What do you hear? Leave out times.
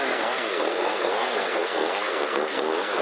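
Small petrol engine running, its pitch swinging up and down over and over in quick succession, as in sped-up time-lapse audio.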